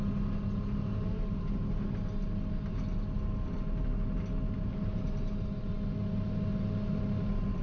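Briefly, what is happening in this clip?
JCB 48Z-1 mini excavator's diesel engine running under load, heard from inside the cab. Steady whining tones ride over the engine and shift in pitch now and then as the machine works.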